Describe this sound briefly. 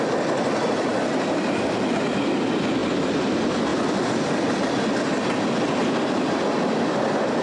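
Freight train cars rolling past at close range: a steady, loud rumble and clatter of steel wheels on the rails.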